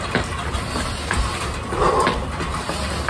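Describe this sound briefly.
Footfalls landing on artificial turf during a rhythmic jumping drill.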